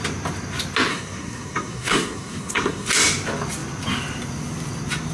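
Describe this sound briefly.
Irregular metallic clicks and clinks of hand tools on bolts and metal parts as a motorcycle's exhaust silencer is fitted back on, with a few louder knocks in between.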